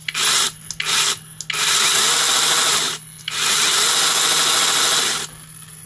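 Beihong brushless 6-inch cordless mini chainsaw run unloaded in trigger bursts: a few short blips, then two longer runs, each winding up smoothly in pitch rather than snapping on, the soft start of its brushless motor. It cuts off sharply near the end.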